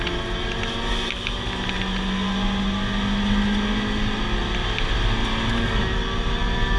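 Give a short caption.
Mazda Miata race car's four-cylinder engine running hard under acceleration, heard from inside the stripped cabin, its pitch climbing slowly, with wind and road noise.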